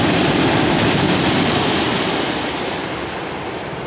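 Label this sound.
ocean waves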